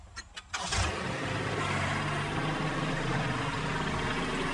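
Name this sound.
tractor engine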